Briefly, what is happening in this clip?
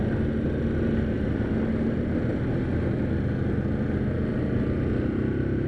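Yamaha Grizzly 700 ATV's single-cylinder engine running steadily while riding, its pitch shifting a little up and down with the throttle.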